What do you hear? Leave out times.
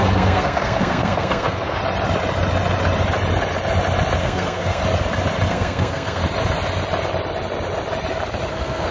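Kubota rice combine harvester's diesel engine and threshing gear running steadily while it harvests.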